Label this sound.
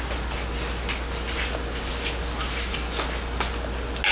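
fork on plate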